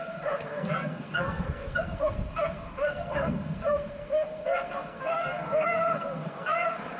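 A pack of beagles barking and baying, a few short calls every second, some overlapping.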